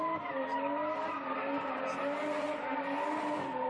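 A car doing a burnout: its engine is held at high, slightly wavering revs while the spinning tyres screech and smoke against the pavement.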